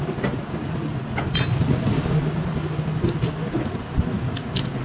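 Light metallic clinks and clicks, a few scattered strikes, as long steel studs and locking pliers are handled against each other during engine assembly, over a faint steady low hum.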